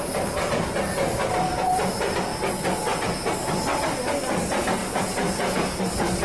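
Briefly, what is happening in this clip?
Darjeeling Himalayan Railway narrow-gauge steam locomotive hissing loudly with escaping steam.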